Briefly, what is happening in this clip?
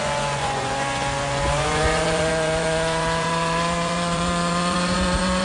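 Nitro glow engine of a large RC Spitfire model running on its first test, its pitch dipping and rising as the throttle is worked by hand through a makeshift linkage.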